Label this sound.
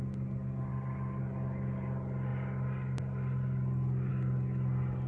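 hum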